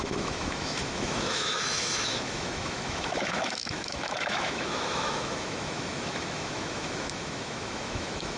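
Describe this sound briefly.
A hooked carp splashing and swirling at the water's surface in several short, irregular bursts while it is played on a fly rod, with scattered small clicks between.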